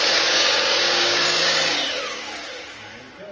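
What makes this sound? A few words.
miter saw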